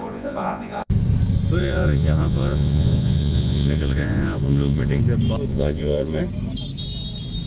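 Steady low rumble of engine and road noise heard from inside a moving car, starting abruptly about half a second in, with a voice over it.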